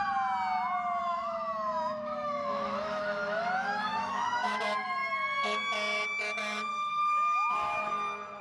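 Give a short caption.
Fire apparatus departing on a call.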